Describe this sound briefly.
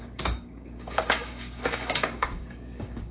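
Hand-worked flour sifter clicking rapidly as flour is sifted into a bowl.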